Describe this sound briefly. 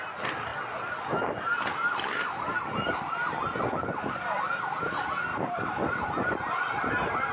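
Several fire truck sirens sound together: fast, repeating yelps overlap with a slower wail beneath. In the last part their pitch slides downward.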